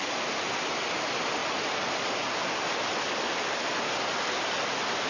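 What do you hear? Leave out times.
Mountain waterfall and river swollen by rain: a loud, steady rush of water pouring over a rock ledge and churning into foam.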